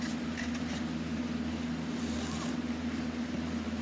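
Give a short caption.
Chipboard drawer boxes being handled and slid against each other and the table.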